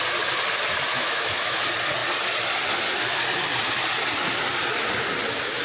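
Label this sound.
stream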